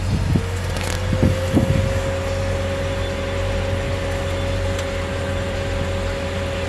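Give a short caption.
Steady low hum of the 2008 Hummer H2 running, heard inside the cabin.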